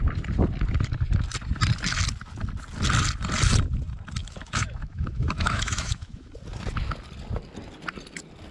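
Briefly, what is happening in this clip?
Camera-on-dog sound from a pointer bird dog working through cover: dry grass and brush scrape and rustle against the camera, over a heavy rumble from the dog's moving body jostling the mount.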